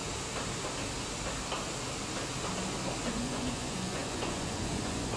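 Steady, even hiss of a running flat-bed screen printing machine and its air supply, with a few faint light taps as material is laid on the table.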